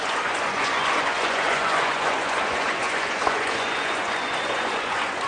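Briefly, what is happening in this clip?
Audience applauding.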